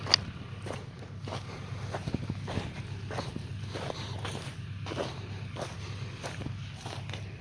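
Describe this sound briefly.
Footsteps walking at a steady pace over dry soil and dry grass.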